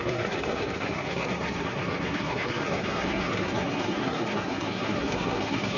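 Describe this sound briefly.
Steady street ambience with a vehicle engine running and general bustle, an even background with no single loud event.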